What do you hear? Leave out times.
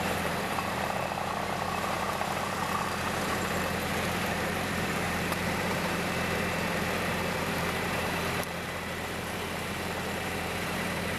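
Fendt tractor's diesel engine running steadily under load while its front and side mowers cut a grass-seed crop.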